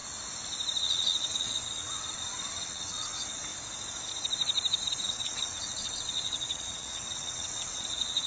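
Insects chirping in rapid pulsing trills, in three bursts, over a steady hiss of outdoor ambience.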